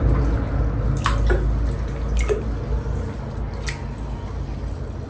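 Water splashing and dripping in a plastic basin as a baby monkey swims, with a few sharp drips or splashes about one and a half, two and a half and four seconds in, over a low steady rumble.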